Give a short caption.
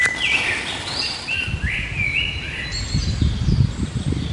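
Songbirds chirping throughout, with several sharp taps and handling sounds.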